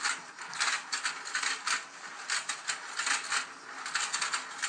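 Battery-powered toy fishing game running, its rotating plastic pond and opening-and-closing fish mouths making a rapid, irregular clicking clatter of several clicks a second.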